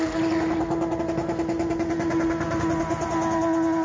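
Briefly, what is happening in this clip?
Car engine revved hard and held at a steady high pitch while the car spins in smoky donuts, its tyres squealing. The engine pitch drops briefly a few times as the throttle lifts.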